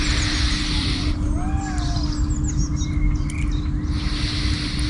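Outdoor ambience: several birds calling, with a few short rising-and-falling cries and small high chirps, over a low rumble of wind on the microphone.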